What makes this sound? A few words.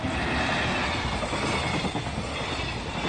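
freight train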